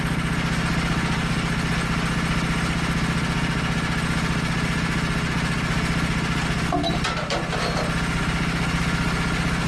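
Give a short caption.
Woodland Mills portable bandsaw mill's gas engine running steadily at idle, not cutting.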